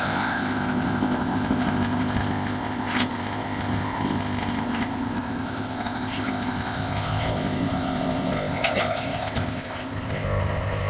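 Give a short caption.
Komatsu PC78UU mini excavator's diesel engine running at a steady pitch while digging.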